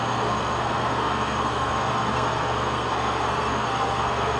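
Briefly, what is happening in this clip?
Electric desk fan running steadily: an even rushing noise with a steady low hum.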